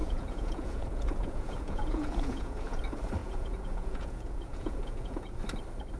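Off-road vehicle driving slowly over a rough gravel trail, heard from inside the vehicle: a steady low rumble of engine and tyres with scattered rattles and small knocks.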